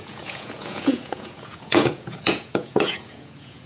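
A metal spoon clinking against plates: about four sharp clicks within a second, the first the loudest.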